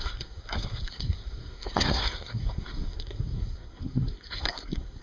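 Water lapping and splashing around a small boat, with irregular gusts of wind buffeting the microphone.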